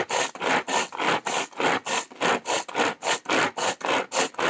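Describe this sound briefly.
Pull-string manual vegetable chopper chopping onion.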